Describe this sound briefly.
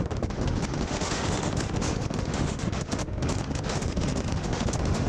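Wind buffeting the camera microphone on a moving tour boat: a loud, gusty rush with a low rumble from the boat underneath.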